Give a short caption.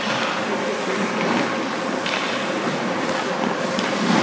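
Hockey goalie's skate blades scraping the ice in several short pushes and slides, over a steady hissing rumble of rink machinery with a faint constant hum.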